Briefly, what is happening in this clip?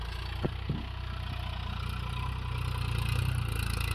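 Mahindra Yuvo Tech+ 415 DI tractor's diesel engine running steadily under load while pulling a nine-tine cultivator through the soil.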